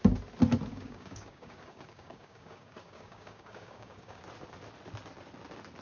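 Two sharp knocks about half a second apart, a plastic bin being moved and set down, followed by a faint steady hiss.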